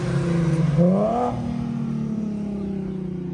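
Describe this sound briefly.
A car engine revving hard as the car accelerates away.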